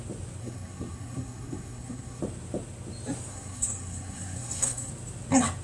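A puppy squirming on its back on a blanket, making short, faint little noises among the soft rustle of the fabric, with one sharper, louder sound near the end.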